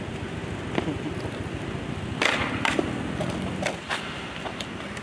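Skateboard knocking and clacking on a concrete path in a few separate hits, the loudest about two seconds in, over a steady background hum.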